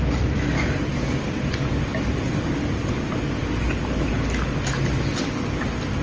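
A person chewing a mouthful of rice, dried fish and vegetables, with small mouth clicks at irregular intervals over a steady low hum.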